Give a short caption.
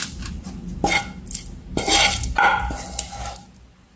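A spoon spreads and pats thick masala filling over a fish on aluminium foil, making irregular scrapes and dabs with rustles of the foil and a couple of light clinks.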